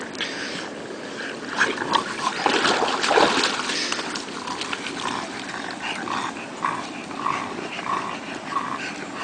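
Dog panting in a steady rhythm, about one and a half breaths a second, through the second half. Before that, a louder stretch of noise about two and a half seconds in.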